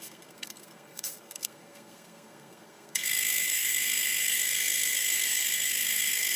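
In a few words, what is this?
metal lathe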